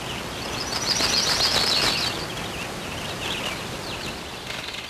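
Birds chirping, with a louder run of quick high chirps from about one to two seconds in, over a steady background hiss.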